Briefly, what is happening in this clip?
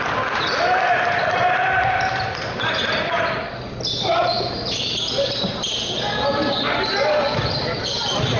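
Live game sound from a basketball gym: players and spectators talking and calling out, with a basketball bouncing on the court. The sound echoes in the large hall.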